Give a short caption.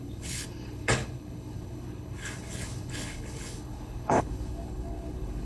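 Thin phyllo pastry sheets being handled and brushed: soft papery rustles and brush strokes.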